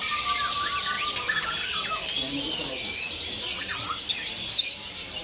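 Many caged songbirds singing and chattering at once, a dense mix of high trills and chirps. A clearer held whistle sounds from about half a second to a second in, and a few other whistled glides follow.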